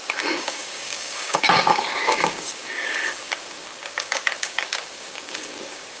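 Small plastic paint cups and wooden craft sticks clicking and knocking as the cups are handled and stirred. The loudest knocks come a little under one and a half seconds in, and a quick run of light clicks comes about halfway through.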